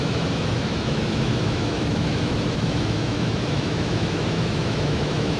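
Steady roar of a large waterfall: a loud, even rush of falling water.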